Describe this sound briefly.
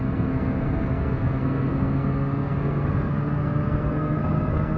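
Motorcycle engine running at highway speed with heavy wind and road noise.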